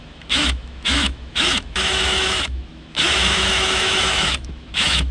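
Electric drill with a 1/16 inch bit drilling a hole through the side of a metal bottle cap, run in bursts. There are three quick blips to start the hole, then two longer runs as the bit bites through, then a last short blip.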